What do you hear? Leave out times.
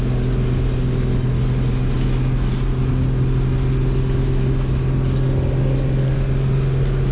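A bus's engine runs under load.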